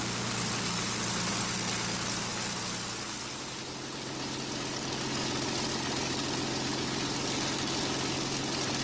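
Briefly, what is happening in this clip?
Avro Lancaster's Packard-built Rolls-Royce Merlin V-12 piston engines running steadily on the ground, a loud, even drone with a steady low pitch.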